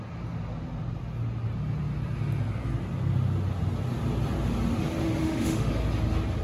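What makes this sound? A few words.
vehicle engine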